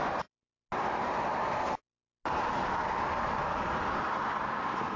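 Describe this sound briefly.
Steady road and tyre noise of a car cruising on a freeway, heard from inside the car.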